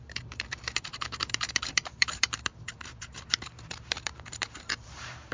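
A stiff brush scrubbing old glue off the inside of a vacuum cleaner's plastic hose cuff, in quick, uneven scratchy strokes, a few a second.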